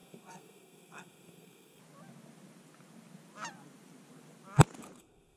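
Geese honking faintly, a few short calls spaced out over a light hiss, then a single sharp crack near the end.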